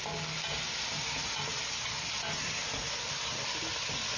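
Pieces of bone-in meat sizzling as they fry in oil in a pot, stirred with a wooden spoon that knocks against the pot a few times.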